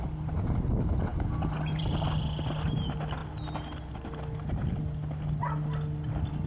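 Hoofbeats of an American Quarter Horse mare loping on arena sand, with the heaviest strikes about a second in.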